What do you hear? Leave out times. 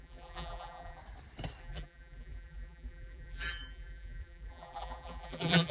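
Light clicks, clinks and rustles of miniature kitchenware.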